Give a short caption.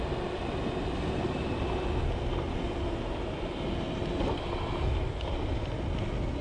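Dualtron Spider electric scooter running at speed on a concrete path: a steady whine from the electric hub motors with several tones that drift slightly as the speed changes, over a constant rush of wind and tyre rumble.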